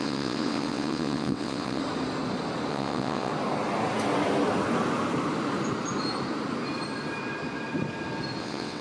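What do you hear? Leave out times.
Bombardier Flexity 2 trams running past on street track. A steady hum and a falling whine come as a tram goes by, along with high squealing from the wheels on the rails.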